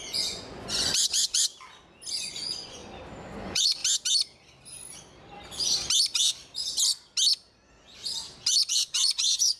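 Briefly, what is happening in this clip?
Lorikeets calling close by: shrill, rapid screeching chatter that comes in clusters of short calls, with brief lulls between the clusters.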